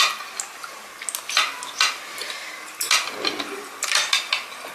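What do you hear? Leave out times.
Metal chopsticks clicking and tapping against plates and against each other as momos are picked up: irregular sharp clicks, a few louder ones scattered through.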